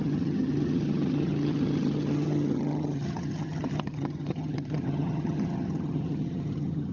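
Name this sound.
motorcycle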